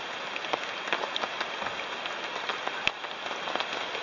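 Steady rain in a forest, with individual drops ticking at irregular intervals and one sharper tap about two and a half seconds in.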